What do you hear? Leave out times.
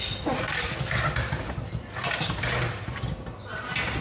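Metal tongs clinking and scraping against a stainless-steel bowl, with irregular clatters, as pieces of fish are turned and tossed in seasoning powder.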